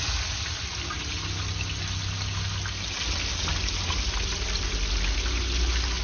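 Whole giant gourami deep-frying in a large pan of hot oil: a steady sizzle and crackle with small scattered pops, over a low steady hum.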